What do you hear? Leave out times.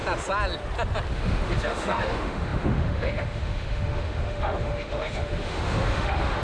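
Sea water sloshing and splashing around a swimmer in shallow surf, with wind buffeting the microphone in a steady low rumble.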